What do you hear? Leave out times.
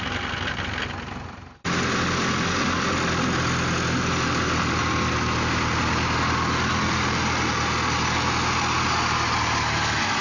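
Engine of a tracked rice-hauling cart running steadily as the cart crawls on its tracks under a load of rice sacks.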